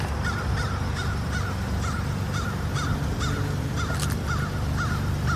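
A bird calling over and over, short chirping calls about two a second, over a steady low rumble.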